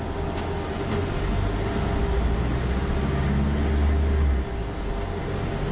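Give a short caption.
A London double-decker bus running, heard from on board: a deep engine and road rumble that swells and eases, over a steady hum.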